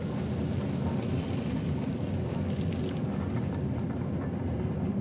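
Thin, hot caramel poured from a pot into a parchment-lined metal cake pan: a quiet, steady liquid pouring noise.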